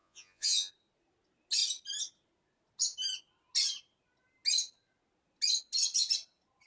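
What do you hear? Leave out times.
Rosy-faced lovebirds chirping during mating.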